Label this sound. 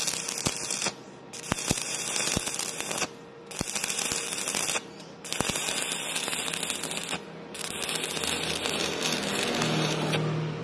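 welding arc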